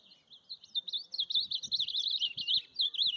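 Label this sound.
songbird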